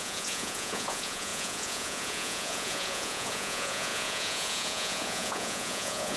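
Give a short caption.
Rain falling on a car's windshield, heard from inside the cabin: a steady hiss with scattered faint ticks of drops.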